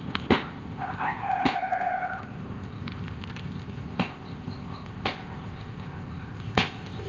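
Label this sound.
rooster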